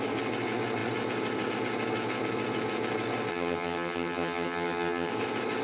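Electric can opener running, its motor giving a steady hum as it cuts around a can lid.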